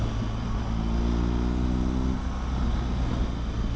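BMW R1200GS Adventure's boxer-twin engine running at road speed, heard from the rider's seat with wind noise over it. The engine note rises slightly, then eases off about two and a half seconds in.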